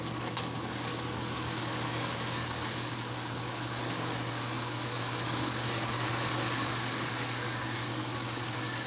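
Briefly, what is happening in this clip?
Shielded metal arc (stick) welding.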